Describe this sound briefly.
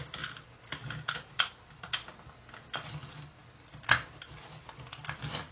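Small plastic clicks and taps as the battery-operated flying eagle toy's body is snapped back together.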